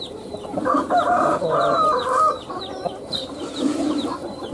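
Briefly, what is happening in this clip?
Chickens clucking and a rooster crowing several times.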